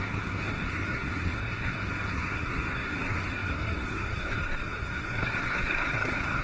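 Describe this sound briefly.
ATV engine running steadily under way, with a higher whine that swells and eases as the throttle changes.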